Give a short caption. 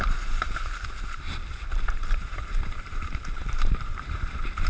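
Mountain bike descending a rocky dirt trail: wind buffeting the microphone with a low rumble while the tyres and frame rattle over the ground, over a steady high buzz.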